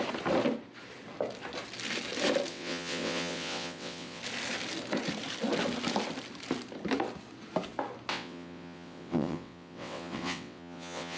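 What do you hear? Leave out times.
Cardboard box being opened and a coffee maker unpacked by hand: cardboard flaps and a molded pulp packing insert scraping and rustling.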